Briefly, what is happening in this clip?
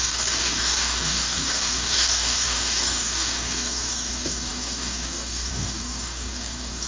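Chopped onions and ground spices sizzling in hot oil in a nonstick wok, a steady frying hiss with a few sharp clicks of a spoon against the pan.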